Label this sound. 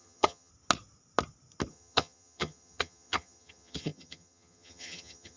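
chopping tool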